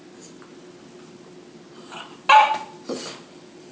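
A small dog gives one sharp bark about two and a half seconds in, followed half a second later by a softer second bark. It is a demanding bark from a dog that wants another dog's bone.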